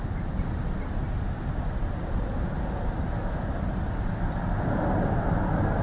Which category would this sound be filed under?
Soundscapes > Nature